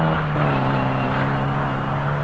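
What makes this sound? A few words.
rally car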